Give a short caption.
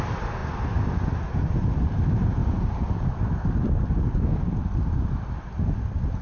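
Wind buffeting the microphone of a bike-mounted action camera while cycling.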